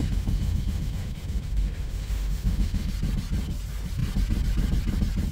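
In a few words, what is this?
wiping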